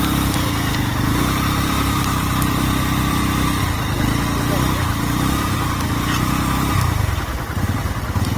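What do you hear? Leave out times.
Motor vehicle engines running steadily, a continuous low rumble, with indistinct voices in the background.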